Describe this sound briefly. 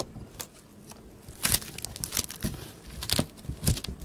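A spoon stirring thick slime in a glass bowl, with scraping and light clicks against the glass.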